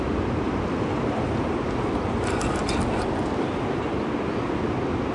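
Steady rush of river water flowing over a shallow, rocky riffle, with a quick run of faint clicks a little past two seconds in.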